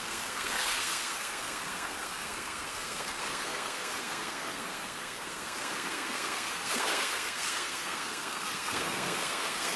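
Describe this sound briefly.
Ocean surf: waves washing in on a beach, a steady rush that swells into several louder surges and falls back.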